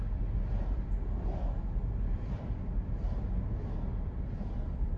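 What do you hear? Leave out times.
Road and engine noise of a car heard from inside the cabin: a steady low rumble with tyre and wind hiss that gradually dies away as the car slows toward a stop.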